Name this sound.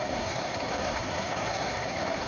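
campfire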